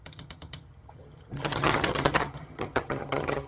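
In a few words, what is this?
clicking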